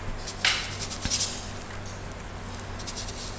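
A watercolour brush swishing and dabbing briefly a few times as it picks up paint from the palette, over a steady low hum.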